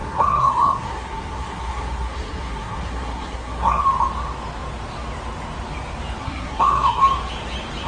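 A bird calling four times, each a short rise-and-fall call about half a second long, roughly three seconds apart with the last two closer together, over a faint steady low hum. Fainter higher chirps come near the end.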